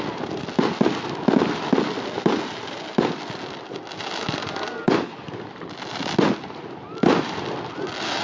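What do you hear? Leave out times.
Fireworks display.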